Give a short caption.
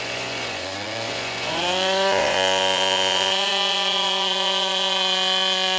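Two-stroke chainsaw running at a low, uneven speed.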